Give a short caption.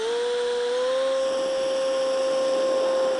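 The RC plane's electric motor and propeller whining under power at launch.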